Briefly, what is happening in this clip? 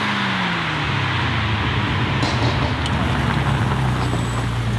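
McLaren 600LT twin-turbo V8 under hard acceleration close by, its pitch climbing and dropping through quick upshifts before fading into the distance.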